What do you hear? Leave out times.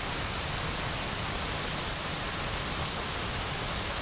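English Electric Lightning F.6's Rolls-Royce Avon turbojet running in afterburner during a ground engine run: a very loud, steady rushing noise that does not change.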